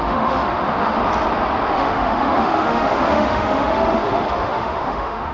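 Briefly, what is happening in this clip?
Traffic going by on the road bridge over the wash.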